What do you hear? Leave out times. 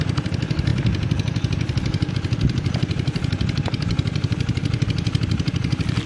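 A small engine running steadily with a fast, even pulse.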